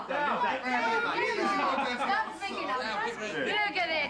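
Several people talking and shouting over one another at once: excited, overlapping chatter in which no single voice stands out.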